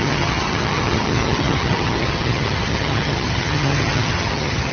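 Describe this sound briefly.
Surf breaking and washing up the shore, with wind rumbling and buffeting on the microphone; a couple of brief sharper bumps stand out.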